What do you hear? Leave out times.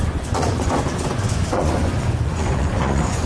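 Inline skate wheels rolling over the path surface with a steady low rumble.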